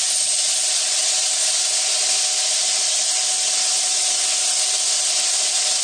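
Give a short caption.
Homemade bottle-fed sandblast gun blasting abrasive onto masked glass to frost an ornamental pattern: a loud, steady hiss of air and grit with a steady tone underneath.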